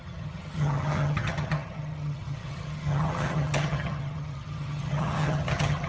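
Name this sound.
car exhaust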